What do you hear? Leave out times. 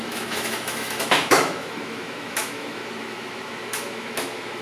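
Elevator cab travelling down its shaft.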